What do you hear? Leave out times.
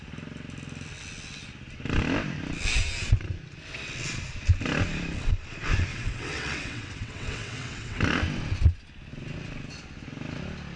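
Off-road motorcycle engine revving up and down as the bike climbs over logs.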